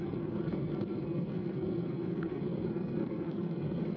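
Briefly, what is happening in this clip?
Wind rushing over a bicycle-mounted camera's microphone, with tyre noise on the road, as the bicycle sets off and picks up speed.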